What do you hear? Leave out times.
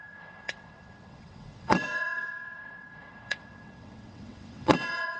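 Glock 43X 9mm pistol shots with steel targets clanging and ringing on each hit.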